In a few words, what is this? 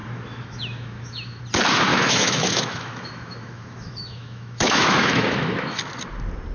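shotgun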